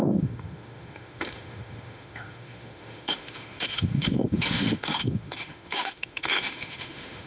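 A steel chisel bar jabbing and prying into crumbly rock and loose gravel: a run of sharp clinks and scrapes over about three seconds, after a single dull thump at the start.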